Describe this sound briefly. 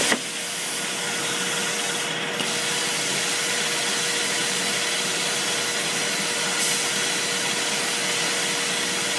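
Guyson RB-RXS-400 robotic spindle-blast cabinet running: a steady rushing hiss of compressed-air abrasive blasting, with a steady mid-pitched hum under it.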